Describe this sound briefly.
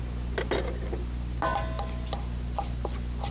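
Steel spoon clinking and scraping against a stainless steel bowl while mixing a thick masala paste with curd.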